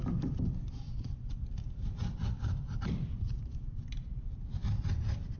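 Snap-off utility knife scoring through the brown paper backing of a drywall piece: a run of irregular, short, scratchy cutting strokes.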